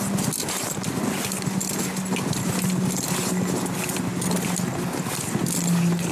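Footsteps crunching in packed snow at a walking pace, about one or two crisp crunches a second, over a steady low hum.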